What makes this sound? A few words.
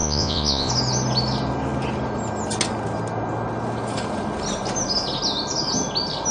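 songbird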